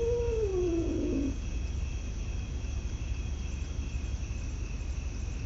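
A cat lets out one long yowl that rises in pitch and then slides slowly down, lasting under two seconds near the start.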